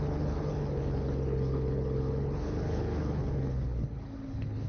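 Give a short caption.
Rotax 582 two-stroke engine of an X-Air microlight running while the aircraft taxis on grass, heard from the open cockpit.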